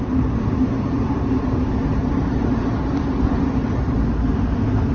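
Steady low rumble of city street traffic, with a constant hum underneath.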